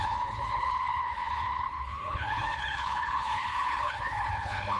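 Toyota GT86 drifting: its rear tyres give a long, loud squeal that shifts in pitch as the slide changes, over the low drone of the engine.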